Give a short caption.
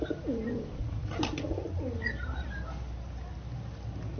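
Domestic pigeons cooing in repeated bouts, several short throaty coos in each.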